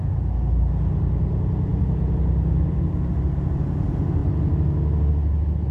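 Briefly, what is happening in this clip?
Heavy truck's engine and road noise heard from inside the cab while driving: a low, steady drone whose pitch shifts several times.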